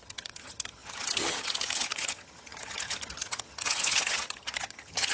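Thin plastic bag crinkling in three loud bursts, with small crackles in between, as a hand rummages inside it.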